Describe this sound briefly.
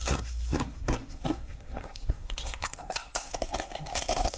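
Thin discs of clear ice bitten and chewed close to a clip-on microphone: a dense, continuous run of sharp cracks and crunches.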